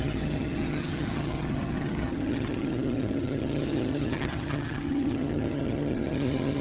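Pocket bike's small petrol engine running steadily under way, a buzzy note that shifts up a little about four and a half seconds in.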